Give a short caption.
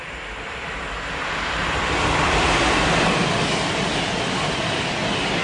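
Class 390 Pendolino electric train passing through at speed.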